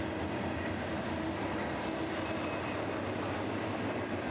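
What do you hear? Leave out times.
Double-stack intermodal freight cars rolling past: a steady rumble and clatter of steel wheels on the rails, with a faint steady ringing tone over it.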